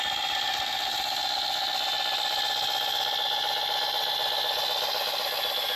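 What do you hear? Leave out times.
Simulated diesel truck engine from a 1/14-scale RC truck's sound unit, running steadily through a small speaker with a ringing tone on top.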